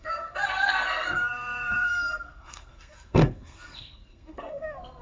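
A rooster crowing once, a long call of about two seconds, followed a second later by a single sharp knock.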